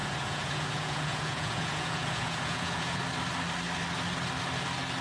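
HO scale model locomotive hauling a long train of passenger cars, with a steady low engine-like hum.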